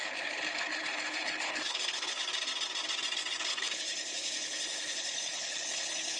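Wood lathe turning a segmented maple-and-walnut ring while a hand-held turning tool cuts into it: a steady shaving hiss over the machine's run. The cut changes in character about one and a half and three and a half seconds in.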